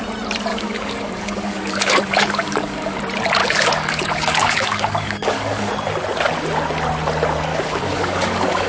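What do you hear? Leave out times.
A hand splashing and churning in a shallow running stream as it gropes along the streambed, over the steady rush of the flowing water.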